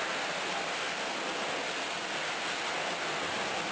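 Steady, even rushing noise, loud and unchanging, with no distinct events in it.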